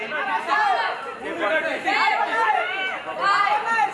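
A group of voices counting down aloud together, one number roughly every second, with a man's voice on a microphone among them.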